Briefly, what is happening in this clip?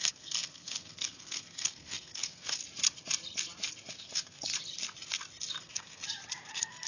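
A knife scraping scales off a fish on a wooden block in quick repeated strokes.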